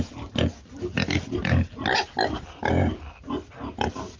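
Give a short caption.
Animal calls in three clips cut together.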